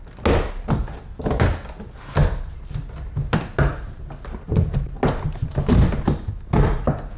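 Plastic door trim panel of a 5th-gen Toyota 4Runner front door being pushed and knocked into place, about a dozen sharp thunks at uneven intervals as its plastic retaining clips are pressed into the door.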